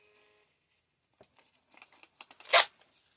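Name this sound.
thermal printer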